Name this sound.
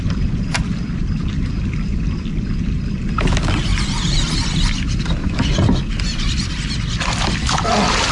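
fish splashing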